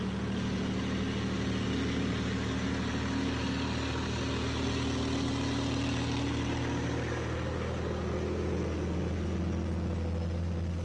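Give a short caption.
Heavy diesel engines of earthmoving machinery, a large wheel loader working close by among dump trucks, running steadily.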